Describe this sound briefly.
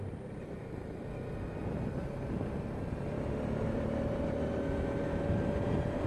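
1999 Honda Deauville NT650V's V-twin engine running on the move under wind noise.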